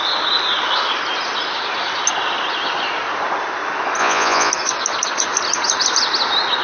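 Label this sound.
songbird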